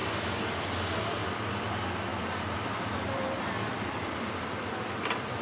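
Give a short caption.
Steady city background noise of distant traffic: an even hiss over a constant low hum.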